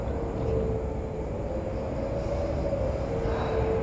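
Steady low mechanical rumble with a humming tone that dips slightly in pitch about three seconds in.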